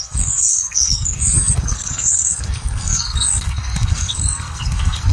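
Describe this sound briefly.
Small songbirds chirping, many short high-pitched calls one after another, over wind gusting and rumbling on an outdoor microphone.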